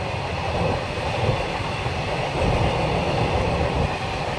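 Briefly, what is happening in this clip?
Indian Railways express train running at speed on the line, heard from on board.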